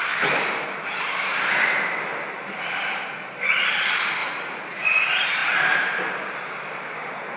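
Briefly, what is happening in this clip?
Radio-controlled stadium truck running laps on a clay track, its motor whine rising and falling with the throttle.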